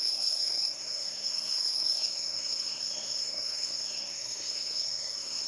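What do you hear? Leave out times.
Chorus of singing insects: several steady, high-pitched trills overlapping, with individual singers dropping in and out.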